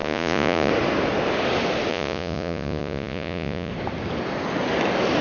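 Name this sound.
ocean surf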